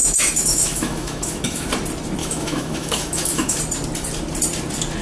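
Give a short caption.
Eating sounds at a table: chewing and mouth clicks close to the microphone, with scattered light clicks of a fork on a plate.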